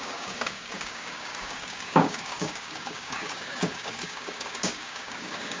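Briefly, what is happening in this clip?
Scattered clicks and knocks of a small jar with a metal screw lid being handled and twisted open.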